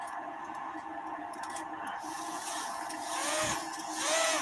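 Cuckoo clock's bellows-and-pipe call near the end: two short, breathy whistled notes about a second apart, each swelling and fading in pitch with a puff of air, and a soft mechanical thump between them.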